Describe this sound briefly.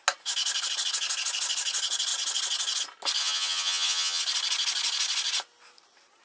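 Cast-iron hand plane being lapped flat on sandpaper over a granite slab.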